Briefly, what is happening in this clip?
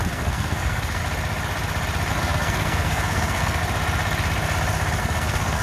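Two garden tractor engines, a Sears and a Wheel Horse, running steadily together under load as they pull a weight sled in a double-tree pull.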